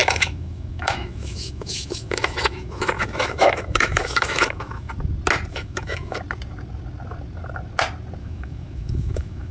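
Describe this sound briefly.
Small plastic bowling pins of a tabletop toy bowling game being handled and stood up on the board: irregular plastic clicks and clatter, with a few short scraping stretches.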